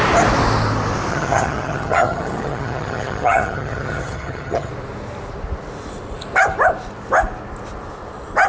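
A dog barking in short single barks, about eight in all, several in quick succession near the end, over a soft rushing noise in the first couple of seconds.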